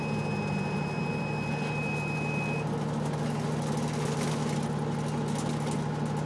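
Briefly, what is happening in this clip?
Pramac GSW560V silenced diesel generator running with a steady drone.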